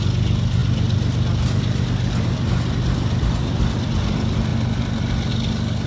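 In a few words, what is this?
freight train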